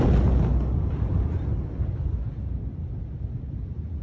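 Blast of a large ammonium nitrate explosion: a loud rush of noise at the start that dies away over about two seconds into a steady low rumble.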